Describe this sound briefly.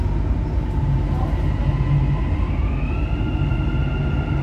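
Dubai Metro train pulling away from a station, heard from inside the front car.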